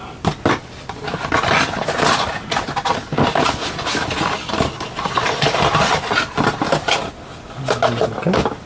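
Trading cards and plastic card holders being handled on a tabletop: a run of quick, irregular clicks, taps and light rustles.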